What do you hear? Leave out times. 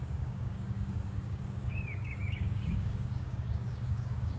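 Outdoor yard ambience under a steady low hum, with distant birds chirping.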